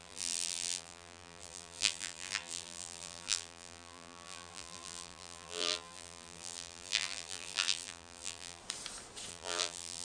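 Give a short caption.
Paper being folded and creased by hand: irregular rustles and short rubbing strokes.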